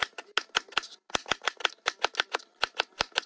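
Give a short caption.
Kitchen knife slicing burdock root on a cutting board.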